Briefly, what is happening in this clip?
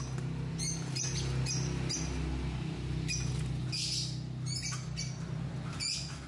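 Lovebirds fluttering and flapping in a wire cage while a hand reaches in to catch them.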